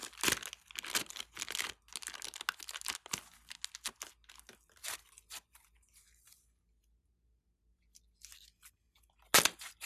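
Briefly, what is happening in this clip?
Slime being squeezed, stretched and pulled apart by hand.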